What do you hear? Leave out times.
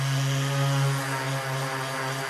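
Handheld power sander running steadily, abrading scratches out of a plastic boat hull.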